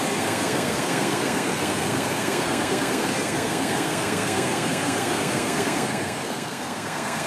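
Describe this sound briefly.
Stream water rushing over rocks.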